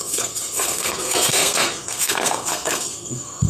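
Folded paper slip being unfolded by hand: a string of irregular crinkles and crackles, loudest about one and a half seconds in, with a soft bump near the end.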